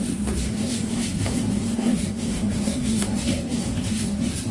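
A round baking pan loaded with scallop shells being pushed and slid across a countertop, rubbing and scraping, over a steady low hum.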